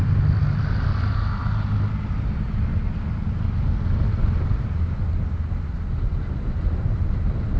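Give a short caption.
Honda Scoopy 110 scooter's small single-cylinder engine running while under way, under steady low wind and road rumble on the helmet microphone.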